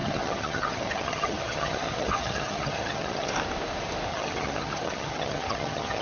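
Underwater ambient noise picked up by a camera below the surface: a steady hiss with scattered small clicks and ticks.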